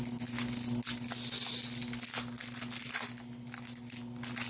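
Foil trading-card booster pack wrapper crinkling and being torn open by hand, a dense run of crackles over a faint steady hum.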